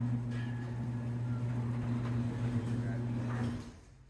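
Electric golf cart's reverse warning buzzer giving one steady, low, unchanging buzz for about three and a half seconds as the cart backs up, starting suddenly just after the start and cutting off sharply near the end.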